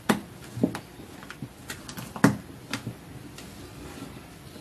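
Spatula tapping and scraping against the side of a bowl while stirring cake batter: a string of irregular sharp taps, the loudest about two and a half seconds in.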